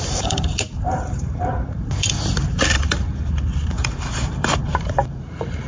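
A cut aluminium drink can and a clear plastic bottle being handled and fitted together: thin metal and plastic crinkling and scraping, with a string of sharp clicks and taps, the loudest about a half and two and a half seconds in.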